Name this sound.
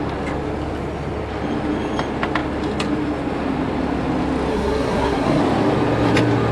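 tow truck winch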